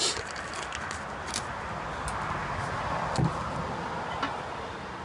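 Hands working on a van's metal roof and solar panel mount: light clicks, then one sharp knock about three seconds in, over a steady hiss that swells a little and fades.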